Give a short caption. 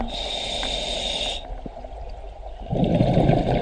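Scuba diver breathing through a regulator underwater. Each breath starts with a short hiss as air is drawn in.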